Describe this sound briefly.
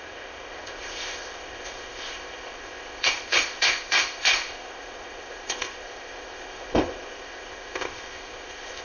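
Metal scraper working on a glass slab.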